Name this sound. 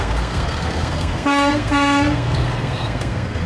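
truck horn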